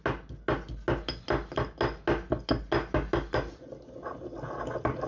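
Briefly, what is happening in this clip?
Stone pestle pounding in a stone mortar.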